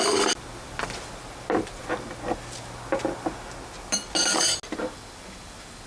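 Dishes, glassware and cutlery clinking and knocking as they are set down on a table. There are two short, loud scraping clatters, one at the start and one about four seconds in.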